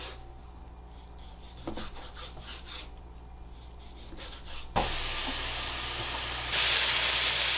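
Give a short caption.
Kitchen sounds.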